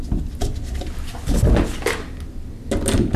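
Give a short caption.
Small clicks and knocks of parts being handled on the aluminium vacuum pump.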